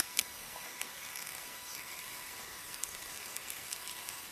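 Two sharp clicks at the start as the lid comes off a small metal can of wood stain, then a faint, steady hiss.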